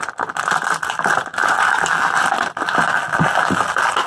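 Clear plastic blister packaging crinkling and crackling as hands twist and pry at it to free a small action figure that is hard to get out.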